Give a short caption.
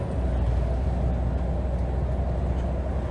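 Scania N94UD double-decker bus's 9-litre diesel engine heard from the upper deck, working hard under load through the ZF Ecomat automatic gearbox.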